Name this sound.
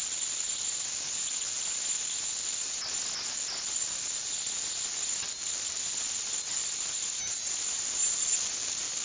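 whine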